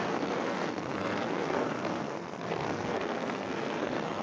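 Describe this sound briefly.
Helicopter in flight heard from inside the cabin: a steady, loud rush of engine and rotor noise mixed with wind buffeting the microphone.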